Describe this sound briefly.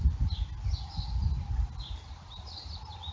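Birds chirping again and again in the background over a low wind rumble on the microphone.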